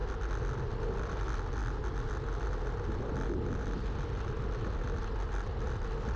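Steady rush of wind buffeting the microphone of a handlebar-mounted camera on a road bike riding at speed, mixed with tyre and road noise.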